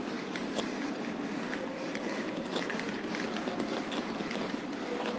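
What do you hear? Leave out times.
Whiteboard eraser wiping across the board.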